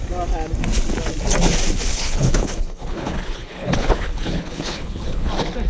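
Mountain bike riding down a dirt trail strewn with dry leaves: tyres rolling and crunching, with frequent clicks and rattles from the bike over bumps. Wind buffets the camera microphone with a steady low rumble.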